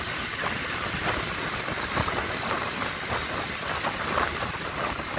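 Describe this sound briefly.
Motorbike traffic heard from a moving motorbike: steady engine and road noise with no breaks.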